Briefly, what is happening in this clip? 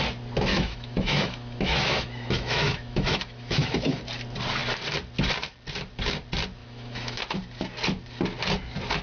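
Extruded polystyrene foam board being carved and gouged by hand.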